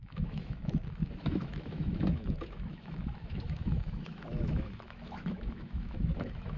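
Wind buffeting the microphone and water lapping against a drifting fishing boat's hull, with scattered sharp ticks.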